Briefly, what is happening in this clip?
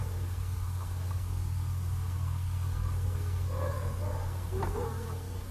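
Steady low electrical hum.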